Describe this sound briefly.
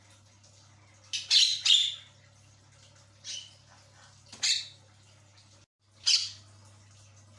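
Javan myna calling: irregular harsh squawks and chattering calls.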